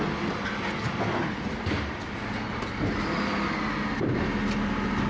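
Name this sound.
garbage truck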